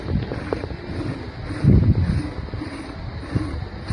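Wind buffeting the microphone in uneven gusts, loudest about two seconds in.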